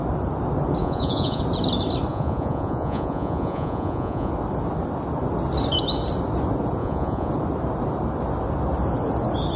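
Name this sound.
birds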